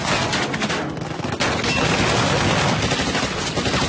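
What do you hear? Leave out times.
Heavy automatic gunfire, many shots overlapping in a sustained fusillade, with machine-gun fire among it.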